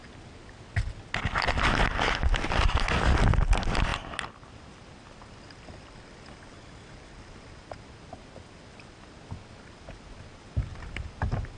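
Water splashing and sloshing at the side of a sit-on-top fishing kayak, a loud rush of about three and a half seconds starting about half a second in. A few light knocks follow near the end.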